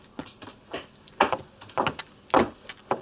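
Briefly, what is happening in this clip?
Footsteps on a wooden shop floor: a series of firm, irregular steps and knocks as a man walks in and comes to a stop.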